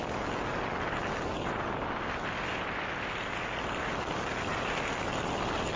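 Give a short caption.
A 500cc 1974 Triumph Trophy motorcycle underway.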